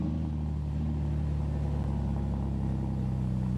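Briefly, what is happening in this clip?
BMW E91 328i's N52 inline-six engine idling steadily.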